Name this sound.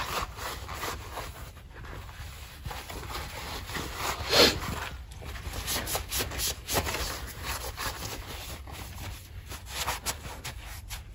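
towel rubbing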